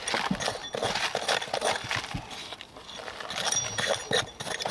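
A hand trowel scraping and knocking in dry, stony soil as a trench is dug: a string of short, irregular scrapes and clicks.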